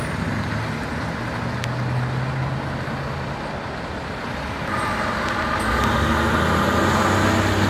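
Fire ladder truck's diesel engine running as the rig drives off and turns. It grows louder about four and a half seconds in, with a higher whine joining the engine note.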